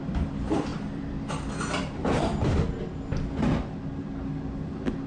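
Handling noise from the roasting pan, tin foil and fork as a smoked venison shoulder is probed for doneness: several short rustling, scraping swells, the loudest about two and a half seconds in, and a small click near the end.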